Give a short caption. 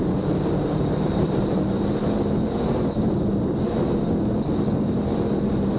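Dirt-track race car's engine running hard at high revs, heard from inside the cockpit, its pitch dipping briefly a few times as the car slows for the turns. A thin steady high whine runs along with it.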